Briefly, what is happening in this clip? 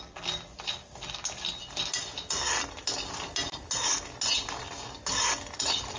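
Spatula stirring skin-on peanuts roasting in a nonstick pan.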